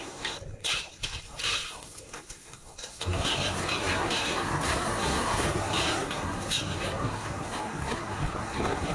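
Metal spatula scraping and clanking against a wok while egg and then rice are stir-fried, with frying sizzle throughout. The fried rice for nasi goreng is at the stage where egg is scrambled and rice is tossed in.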